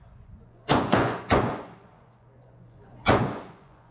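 Pistol shots: three in quick succession about a second in, then one more a little over three seconds in, each a sharp crack with a short echoing tail.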